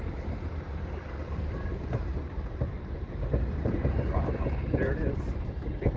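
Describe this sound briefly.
Car driving on an unpaved dirt detour road, heard from inside the cabin.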